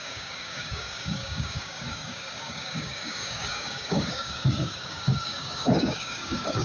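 SE&CR O1 class 0-6-0 steam locomotive moving slowly past at close range, with a steady hiss of steam and a run of low thumps, the loudest about four and a half and five and a half seconds in.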